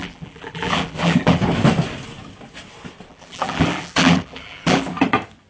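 Wooden louvered closet doors and things around them being handled and shifted, with clatters and a few sharp knocks; the loudest two knocks come about four and five seconds in.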